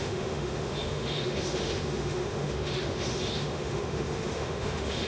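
Small birds chirping in the background: short, high calls in a few clusters, over a low steady hum.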